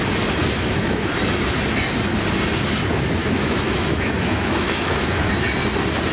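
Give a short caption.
Loaded coal train's hopper cars rolling past close by: a loud, steady clatter of steel wheels over the rails, with brief high-pitched wheel squeal now and then.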